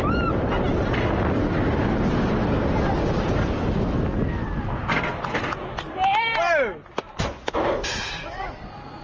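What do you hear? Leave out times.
Roller coaster ride at speed on a steel-track hybrid coaster: a loud, steady rush of wind buffeting the microphone over the rumble of the train on the track, with riders screaming and whooping on and off.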